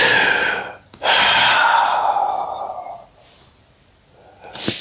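A man breathing heavily and gasping, acting out suffocation: two long breaths in the first three seconds, the second trailing off, then a short quick breath near the end.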